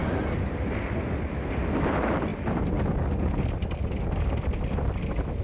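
Wind buffeting the microphone over the rumble of a pickup truck driving fast on a rough dirt track, heard from the open truck bed, with scattered knocks as it bounces.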